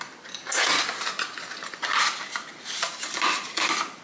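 Small cardboard gift box being opened and its contents handled: a run of short rustles and scrapes of paper and card, about five of them.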